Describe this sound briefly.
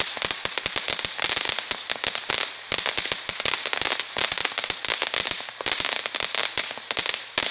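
Black Cat Fountastic ground fountain firework burning, its crackling stars giving dense, rapid crackles.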